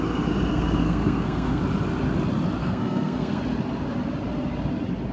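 XPT diesel power car pulling out and passing close by, its engine running with a steady low drone that eases slowly as the carriages roll past behind it.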